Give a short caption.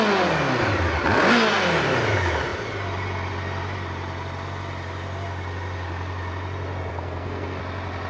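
2003 Honda CB750 Nighthawk's air-cooled inline-four idling steadily.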